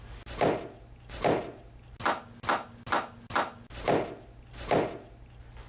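Eight sharp knocks, unevenly spaced and each with a short ring-out, over a low steady hum.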